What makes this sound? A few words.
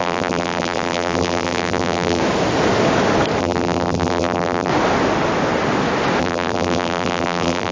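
ocean waves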